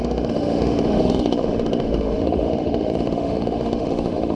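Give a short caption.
Small two-stroke chainsaw running steadily.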